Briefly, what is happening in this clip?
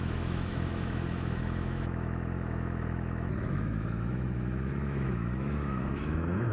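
Motorcycle engine running under way.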